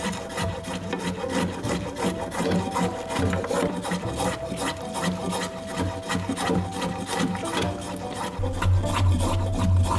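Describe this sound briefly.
A knife blade scraping the skin off a burdock root on a cutting board in rapid, loud strokes.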